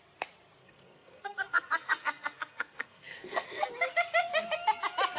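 A single sharp crack near the start as a raw egg is broken on a toddler's head, then women laughing hard in quick 'ha-ha-ha' bursts from about one and a half seconds in.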